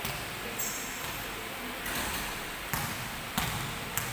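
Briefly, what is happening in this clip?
Basketball bouncing on an indoor court floor, a handful of thuds at irregular intervals, with short high squeaks of sneakers on the floor between them.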